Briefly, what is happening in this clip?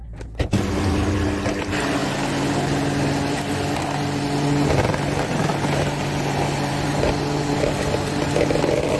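Electric hand mixer running steadily, its beaters whipping cream with stabiliser in a plastic measuring jug.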